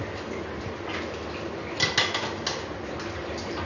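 Kitchenware clinking: a quick cluster of sharp clicks and clatters about two seconds in, over a steady low room hum.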